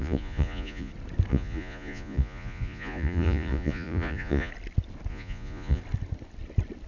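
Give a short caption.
Water sloshing and gurgling, muffled through a GoPro's underwater housing, with irregular swells and scattered clicks as the camera moves through the water.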